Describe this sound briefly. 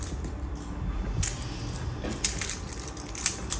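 Irregular light clicks and clinks of small objects being handled, over a low hum.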